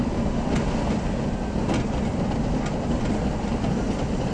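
Z 5600 double-deck electric multiple unit running at speed, heard from inside the coach: a steady, loud rumble of wheels on rail with a few sharp clicks.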